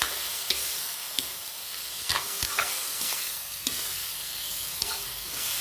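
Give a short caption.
Raw chicken pieces sizzling in hot oil with sautéed garlic, onion and tomato, as a metal spatula stirs them, scraping and knocking against the pan now and then. The chicken is being seared (sangkutsa) before any water goes in.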